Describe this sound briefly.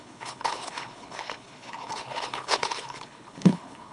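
Packaging being handled and unwrapped by hand: a plastic mailer bag and brown paper wrapping crinkling and rustling, with scattered sharp crackles.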